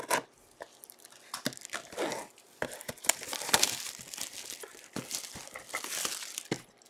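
Plastic shrink wrap crinkling and tearing as a sealed box of trading cards is unwrapped by hand: an irregular run of crackles and rips, busiest in the second half.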